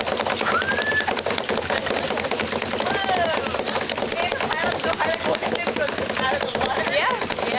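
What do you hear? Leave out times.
A mass of koi crowding and splashing at the water's surface: a dense, rapid crackle of small splashes, with voices in the background.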